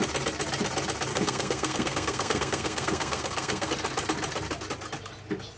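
Flatbed sewing machine stitching a seam at a steady run, a rapid even rattle of needle strokes. It stops about five and a half seconds in, followed by a few separate clicks as the work is pulled out from under the foot.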